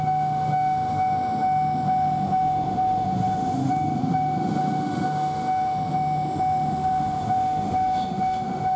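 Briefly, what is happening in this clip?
Railway level-crossing warning alarm sounding one steady, unbroken high tone, over the low rumble of idling and passing motorcycles and cars.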